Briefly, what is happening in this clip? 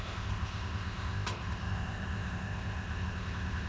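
Farm tractor's diesel engine idling steadily.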